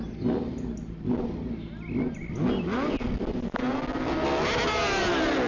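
Suzuki sport motorcycle engine revved in short bursts while held at the start line, then one long rev that climbs to a high pitch and stays there. The sound cuts off suddenly just before the end.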